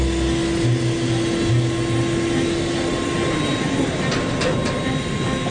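Loud, steady jet aircraft noise: a roar with a high whine held on one pitch that sags slightly about three seconds in. A few light knocks come near the end.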